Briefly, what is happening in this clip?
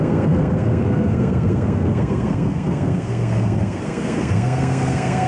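Motorboat engine running under way, with water rushing past the hull and wind on the microphone.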